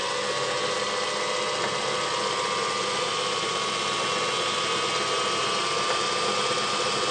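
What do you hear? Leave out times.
Scroll saw running steadily with its blade cutting through a sheet of lead.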